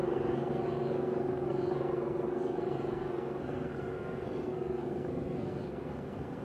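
Boat engine running steadily, a droning hum with one strong steady note, easing off slightly toward the end.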